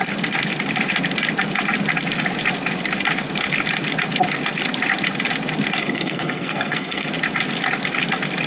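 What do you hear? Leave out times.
Underwater crackling: a steady stream of sharp, irregular clicks over a low hiss, picked up by a camera in its waterproof housing on the sea floor.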